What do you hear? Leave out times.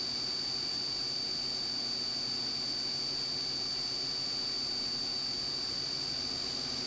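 YCM Supermax vertical machining center's CAT-40 spindle running at a steady high speed, giving a steady high-pitched whine over a low motor hum.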